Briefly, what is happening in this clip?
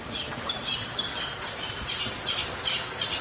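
Steady rush of a shallow spring-fed stream flowing over stones.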